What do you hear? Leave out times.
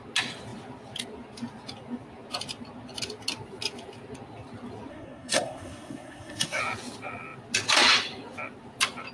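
Hand tools scraping and clinking against the painted metal panel of an aircraft engine starter cart as the paint around its fasteners is worked loose.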